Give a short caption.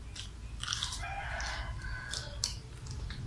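Close-up eating sounds of a person chewing food by hand, with wet chewing, crunching and sharp mouth clicks and smacks scattered through.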